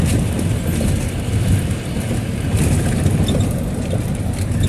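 Steady low rumble of a moving vehicle's engine and tyres on the road, heard from inside the passenger cabin.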